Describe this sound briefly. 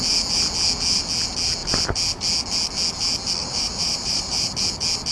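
Insects chirring in a steady, fast-pulsing high drone.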